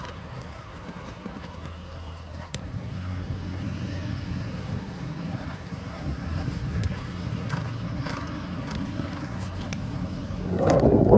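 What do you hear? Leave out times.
A horse cantering on grass, its hoofbeats soft and repeated over a steady low hum.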